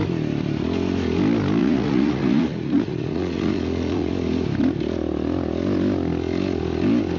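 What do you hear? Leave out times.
Sport ATV engine running under load while riding, holding a steady note for the first part.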